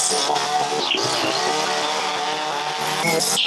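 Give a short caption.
Gas string trimmer's small engine running steadily as it edges grass along a concrete driveway.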